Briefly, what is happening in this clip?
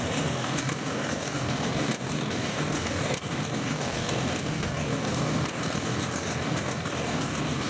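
Antique farm tractor engine idling steadily while hooked to a pulling sled.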